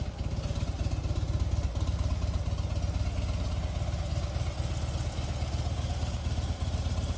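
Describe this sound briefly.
Harley-Davidson Fat Bob's 1584 cc V-twin idling steadily through Screaming Eagle aftermarket exhausts.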